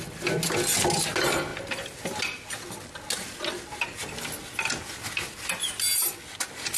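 Turbocharger being wiggled loose and lifted out of a diesel engine bay by hand, its metal housing clinking, knocking and scraping against nearby parts in irregular clanks. It opens with one short metallic ring.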